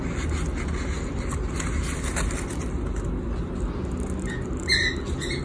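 Nestling cockatiel chicks giving three short, high squeaky peeps near the end, the middle one loudest, over a steady low hum.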